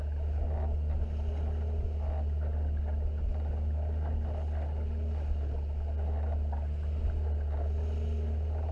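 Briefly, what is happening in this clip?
Outboard motor running steadily under way, a deep continuous hum with the rush and splash of the boat's wake over it.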